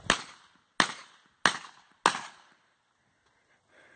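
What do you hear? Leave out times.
Nine gunshots.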